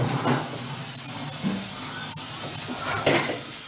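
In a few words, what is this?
lift table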